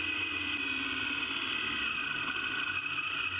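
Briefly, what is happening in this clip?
Motorcycle engine running under way on the road, heard from a camera mounted on the bike.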